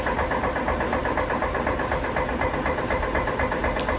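A motor running steadily with a fast, even pulse.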